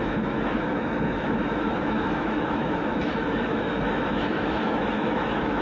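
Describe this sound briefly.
Tram running along street track, heard from inside the driver's cab: a steady rumble of steel wheels on rail with a motor hum.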